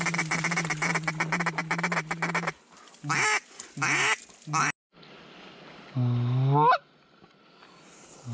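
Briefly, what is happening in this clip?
Canada goose calling.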